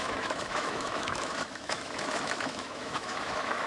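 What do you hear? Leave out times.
Lectric XP 3.0 e-bike's rear hub motor whining steadily under pedal assist on a climb, with the fat tyres crunching over gravel and scattered clicks and rattles from the bike on rough ground.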